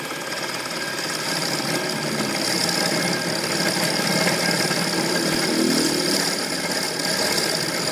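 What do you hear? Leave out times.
Lathe-driven boring bar spinning inside a clamped wooden vase, its cutter hollowing out the interior with a steady machine whine and cutting noise as chips are thrown out.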